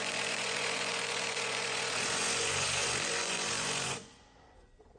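Cordless drill running under load as it drives a self-tapping screw into a steel trailer frame rail, then stopping abruptly about four seconds in as the screw seats.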